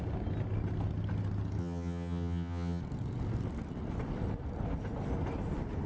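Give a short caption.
Freight train boxcars rolling past close by: a steady rumble of steel wheels on rail, with clicking as the wheels pass over rail joints.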